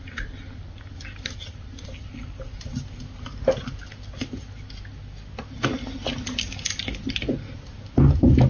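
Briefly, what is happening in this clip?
Scattered sharp clicks and light taps of a plastic Mercedes-Benz key fob housing being handled and fitted together.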